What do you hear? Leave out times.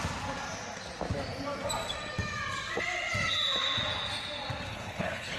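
Basketball game in a large gym: a ball bouncing on the hardwood floor amid players' and onlookers' voices, echoing in the hall.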